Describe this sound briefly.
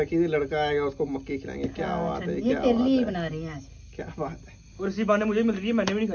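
People talking, with a steady chorus of crickets chirping underneath.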